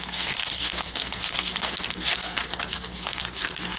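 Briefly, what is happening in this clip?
A sheet of kami origami paper crinkling and crackling as hands pleat it accordion-style along its existing creases and press the folds down: a dense, uneven run of small crisp crackles.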